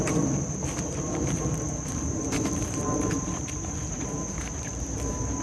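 A steady, high-pitched chorus of insects trilling, over footsteps on a dirt path covered in dry leaves, with scattered crackles.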